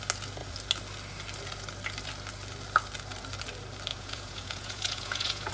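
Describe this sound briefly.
Oil sizzling steadily as a rolled flour tortilla taquito deep-fries in a saucepan, with metal tongs clicking against the pot now and then as it is held and turned.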